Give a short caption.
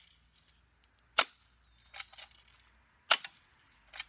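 Spring-powered, hand-cocked airsoft Uzi firing single shots.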